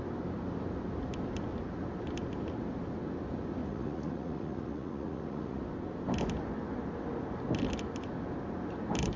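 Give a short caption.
Steady road and engine noise inside a car's cabin at highway speed.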